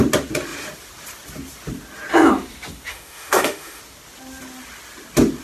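Mini hockey sticks and a ball knocking during knee hockey: a string of irregular sharp clacks and thuds.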